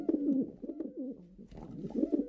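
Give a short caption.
Feral rock pigeons cooing: a continuous string of low, warbling coos, one after another.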